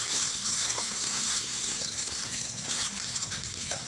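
Dry leaf litter crackling and rustling under walking feet, irregular faint crunches over a steady high hiss.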